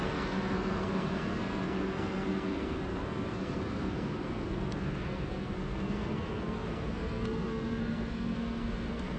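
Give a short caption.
Heavy road-construction machinery running.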